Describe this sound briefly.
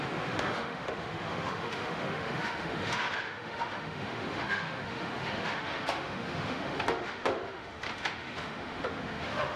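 Crockery clattering in a commercial dish room: plates and bowls knock against each other and the steel counter several times, over the steady noise of the dish-return conveyor and machinery running.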